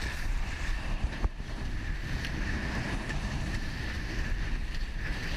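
Strong wind buffeting the microphone of a hand-held action camera while kiteboarding at speed, a loud steady rumble mixed with the rush of the board over choppy water.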